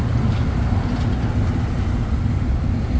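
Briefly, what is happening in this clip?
Steady low rumble of slow-moving highway traffic, heard from a car, with a car-carrier truck close alongside.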